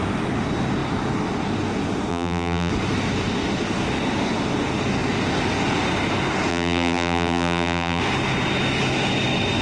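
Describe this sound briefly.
A Boeing 747-8F's four GEnx-2B turbofans running at taxi power.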